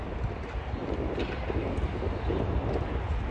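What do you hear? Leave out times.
Wind buffeting the microphone: an irregular, gusting low rumble with a noisy rush over it.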